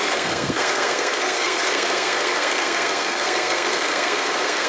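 Sewing machine running steadily without a break.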